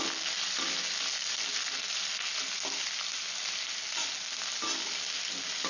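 Sliced onions and chopped garlic sizzling in a little hot oil in a metal kadai. A slotted metal spatula stirs them, scraping and knocking against the pan now and then.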